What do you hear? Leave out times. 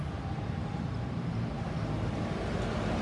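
Steady low rumble of engines in slow city traffic.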